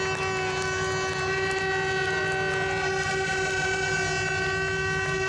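A horn held in one long, steady blast after a short break less than half a second in, over a low steady rumble.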